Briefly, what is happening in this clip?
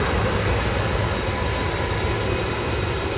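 Boeing 747 freighter's four jet engines at takeoff power during the takeoff roll.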